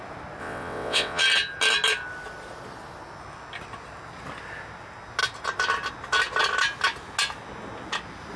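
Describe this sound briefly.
Steel gate-lift parts and hardware being handled.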